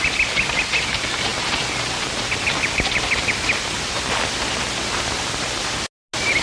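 Two quick runs of short, rapidly repeated bird chirps over a steady hiss, with a few scattered clicks. The sound cuts out for a moment near the end.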